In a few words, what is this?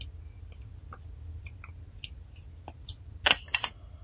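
slime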